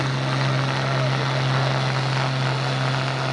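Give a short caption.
International 966 tractor's turbocharged diesel engine running flat out at a steady pitch, pulling the weight sled down the track.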